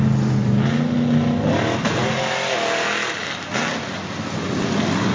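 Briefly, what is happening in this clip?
Mud truck's engine run at high revs and revved up again and again as its big tyres churn and spin in deep mud, the truck bogging down.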